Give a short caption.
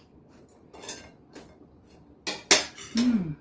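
Fork and knife clicking and scraping on a plate while a sausage is cut, in a few separate strokes.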